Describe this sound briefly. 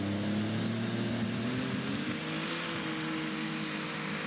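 Open Super Stock pulling tractor's turbocharged engine making a pull.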